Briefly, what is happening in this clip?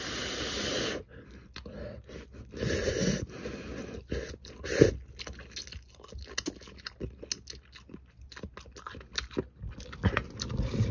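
A person slurping and chewing instant ramen noodles.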